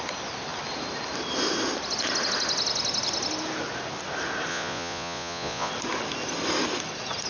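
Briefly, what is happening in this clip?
Small birds singing in the background.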